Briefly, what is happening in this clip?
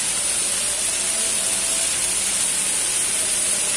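Chicken pieces frying in a pan in their own rendered fat: a steady, even sizzle.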